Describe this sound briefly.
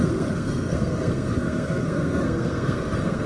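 Pressurised liquid-fuel stove burner running steadily, a constant low rushing noise.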